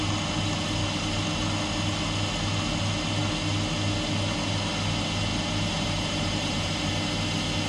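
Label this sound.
milling machine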